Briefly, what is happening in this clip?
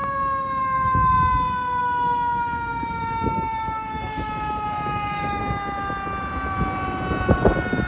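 Fire truck siren slowly winding down in pitch after a fast wind-up, with the truck's engine rumbling underneath as it approaches.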